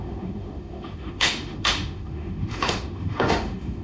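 Scissors cutting into a thin plastic cup, four sharp snips as the blades bite through the plastic, starting about one and a half seconds in.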